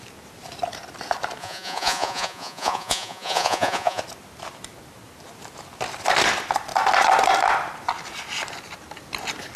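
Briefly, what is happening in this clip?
Handling sounds of a small cardboard product box being opened: scattered clicks and rustles as its flap is worked open.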